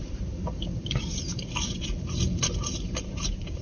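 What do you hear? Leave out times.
A person chewing french fries, faint wet mouth noises and small clicks, in a car's closed cabin.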